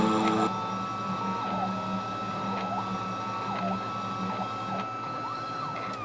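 Desktop CNC router carving wood with a 1 mm ballnose bit: a steady high spindle whine, with short whirring rising-and-falling glides about once a second as the stepper motors move the axes. Near the end the whine drops in pitch.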